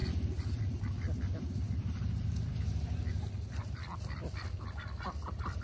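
Hens squawking and clucking with short calls, busiest from about three and a half seconds in, over a steady low rumble.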